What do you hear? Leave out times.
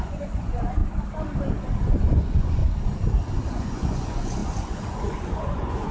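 Road noise of a moving car.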